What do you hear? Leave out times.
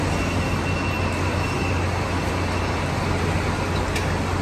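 Steady low rumble of running engines.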